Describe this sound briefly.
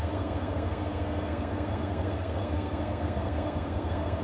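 Siemens washing machine in its intermediate spin after the first rinse: drum and motor running at a steady speed, a constant low hum with a thin high whine over it.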